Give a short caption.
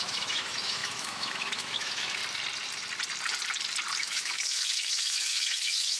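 An egg frying in hot oil in a blackened wok.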